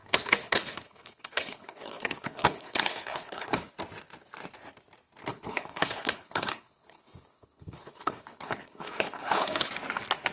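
Clear plastic blister packaging crackling and crinkling as it is handled and turned over: a run of sharp, irregular clicks and crackles, with a short lull about seven and a half seconds in.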